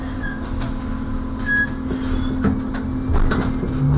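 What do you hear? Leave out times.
Ride noise inside a bus as it moves off and drives along: a steady hum.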